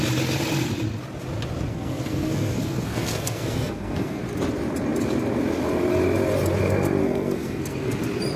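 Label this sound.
motorcycle engine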